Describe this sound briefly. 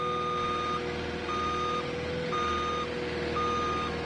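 Cat 259D compact track loader's diesel engine running under load with a steady hydraulic whine, its reversing alarm beeping in three spells of about five beeps each.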